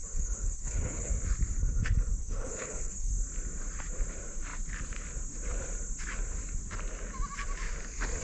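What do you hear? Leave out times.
A steady high-pitched insect chorus, with scattered clicks and soft knocks of hooves and feet on a stony path as a herd of goats walks along it.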